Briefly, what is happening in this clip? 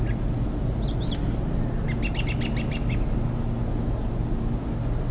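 Small songbirds chirping in the background: scattered short high chirps.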